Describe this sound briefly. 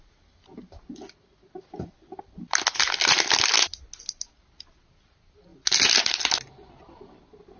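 Plastic blind-bag wrappers crinkling and being torn open by hand.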